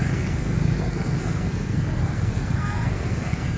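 Motor scooter engine idling close by, a steady low hum under general street noise.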